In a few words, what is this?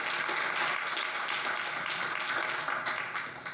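audience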